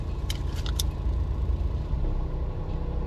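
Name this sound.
paper wrapping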